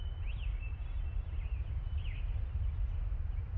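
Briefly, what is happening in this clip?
Outdoor ambience.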